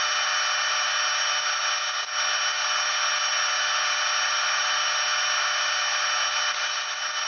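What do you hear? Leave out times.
Steady hiss with a constant high-pitched electrical whine, unchanging throughout.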